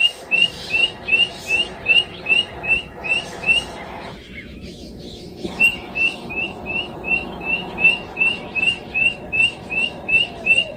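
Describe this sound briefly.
Guineafowl-style call.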